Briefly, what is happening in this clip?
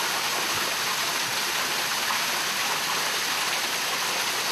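Steady rushing hiss with no distinct events and no change in level.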